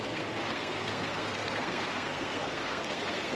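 Loud, even rush and splash of water as a ute ploughs through deep swamp floodwater, starting and stopping abruptly.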